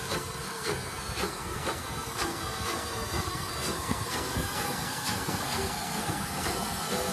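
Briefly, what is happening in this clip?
Two Bulleid Pacific steam locomotives, rebuilt 34053 leading, working a train with steam hissing and a low rumble.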